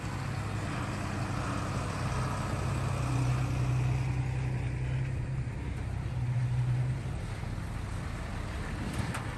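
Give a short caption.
Diesel engine of a Komatsu D20P bulldozer running steadily, its note shifting up and down now and then as it works.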